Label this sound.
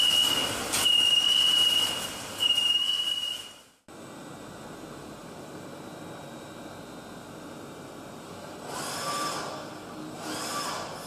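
milling machine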